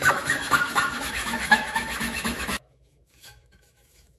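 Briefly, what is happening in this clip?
Hand tools shaping a wooden hatchet handle.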